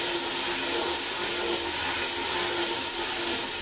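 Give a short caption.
Wood rubbing and scraping against wood, with a few knocks, as a ring of wooden staves is handled and fitted, over a low steady hum.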